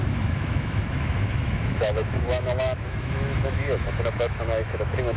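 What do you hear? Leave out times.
Jet airliner engines running loud and steady at close range, a continuous low-heavy noise with no break.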